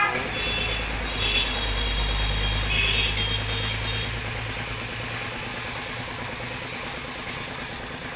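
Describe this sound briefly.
Compressed-air paint spray gun hissing as it sprays, over the steady drone of an air compressor running.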